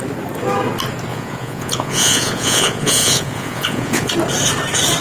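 Eating by hand: rice and curry squished and mixed with the fingers on a steel plate, with chewing and a few sharp clicks. A soft rustling squish rises between about two and three and a half seconds in.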